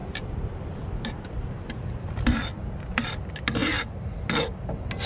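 Metal tongs scraping and tossing sautéed peppers and onions around a cast-iron skillet: a series of short rasping scrapes, irregularly spaced about a second apart.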